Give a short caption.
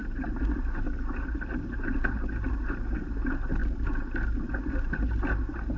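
Steady wind noise on a kayak-mounted camera's microphone, with small water slaps and lapping against the plastic hull of a drifting sit-on-top kayak.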